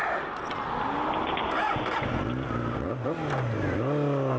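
Honda sport bike engine pulling away and accelerating, its pitch climbing, then dropping sharply twice (about 3 and 4 seconds in) at the shifts up through the gears.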